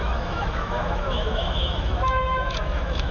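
Busy street ambience: a steady traffic rumble and background chatter, with a short horn toot about two and a half seconds in.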